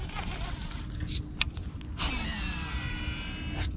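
A cast with a baitcasting reel: a couple of light clicks, then, about two seconds in, the spool whirs out with a whine that drops in pitch as it slows, ending in a sharp click as the reel is engaged. A steady low hum runs underneath.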